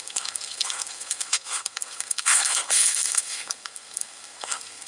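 3D-printed plastic socket holders and chrome sockets clicking and scraping as they are handled and fitted onto a metal rail, with a sharp click about one and a half seconds in and a denser run of rattling soon after.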